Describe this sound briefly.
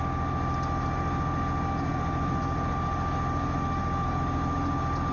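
Allis Chalmers 5050 tractor's three-cylinder diesel running steadily while driving a 6-foot Woods Brushbull rotary cutter, with a steady high whine over the engine.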